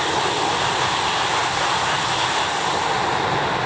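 E5 series Shinkansen train passing at high speed: a steady rushing of air and wheels on rail that thins out near the end as the last cars go by.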